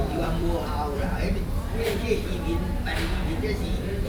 A group of old men sitting outside the community center chat Sony PCM D50 + Soundman OKM II
基隆市 (Keelung City), 中華民國, 24 June 2012, ~15:00